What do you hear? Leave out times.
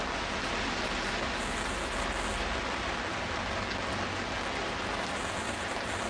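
Steady rain falling on wet ground.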